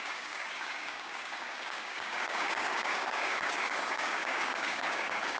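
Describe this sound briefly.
Audience applauding.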